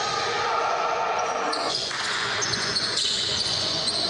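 Basketball game sounds on a hardwood court: the ball bouncing and players' sneakers squeaking as they run and cut, in a large sports hall.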